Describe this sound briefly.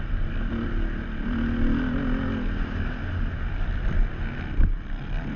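2006 Beta RR450 four-stroke single-cylinder trail bike engine under way off-road, its pitch rising and falling again and again as the throttle opens and closes through the gears.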